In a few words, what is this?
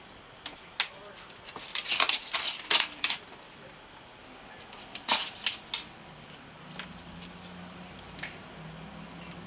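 dry plant stems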